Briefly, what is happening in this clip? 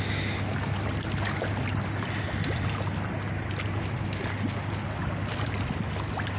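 Steady low engine drone from the creek, with a faint wash of water and a few small clicks.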